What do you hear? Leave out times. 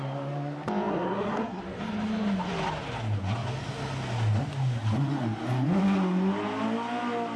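Rally car engines at full throttle on a tarmac stage, revving up and falling back again and again through gear changes.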